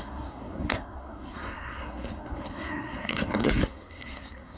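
A crow cawing, with a sharp knock about a second in and a cluster of louder knocks around three and a half seconds.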